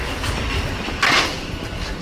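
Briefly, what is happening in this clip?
Metalworking in a workshop: power tools grinding steel in several stretches.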